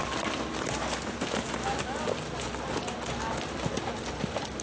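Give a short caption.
Horses walking on a dry dirt trail, hooves clopping.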